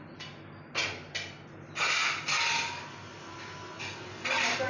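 Steel cookware being handled on a gas stove: a steel bowl and kadhai clattering and scraping against each other and the burner, in several loud bursts, one with a brief metallic ring.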